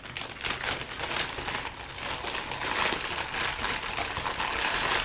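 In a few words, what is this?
plastic bag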